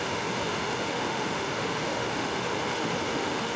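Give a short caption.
Flowing water rushing steadily, with no change throughout.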